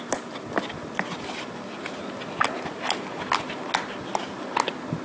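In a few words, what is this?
slime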